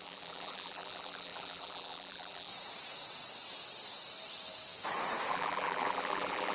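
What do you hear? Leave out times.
A steady, high-pitched chorus of insects buzzing.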